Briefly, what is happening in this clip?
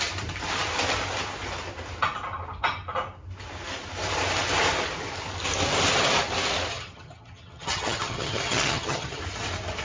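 Newspaper and packing paper crinkling and rustling in uneven bursts as wrapped glassware is unwrapped, with light knocks of glass dishes set down on the table.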